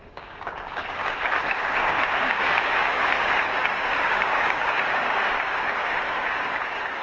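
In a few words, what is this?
applause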